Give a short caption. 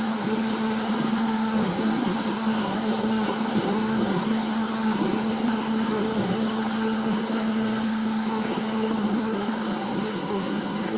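Indian Railways WAP7 three-phase electric locomotive pulling away with a passenger train, a steady loud electric hum over running noise.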